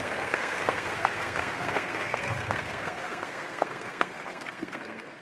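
Large audience applauding, the clapping gradually dying away.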